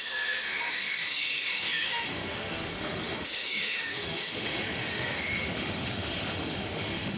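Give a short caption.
Freight train cars rolling past close by, their steel wheels running and clattering steadily on the rails.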